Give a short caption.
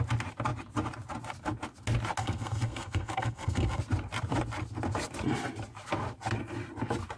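Irregular small clicks, taps and scrapes of hands handling a plastic welding helmet's shell and its auto-darkening filter frame while screws are being fitted.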